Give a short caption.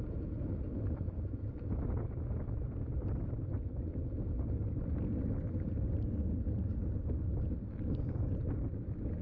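Steady low wind rumble buffeting the microphone of a camera mounted on a mountain bike being ridden, with faint scattered clicks and rattles.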